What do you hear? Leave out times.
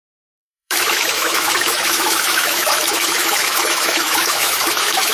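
Water running from a drinking fountain in a steady stream.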